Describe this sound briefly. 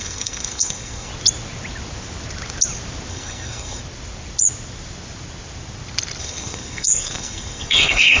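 Wild songbirds calling.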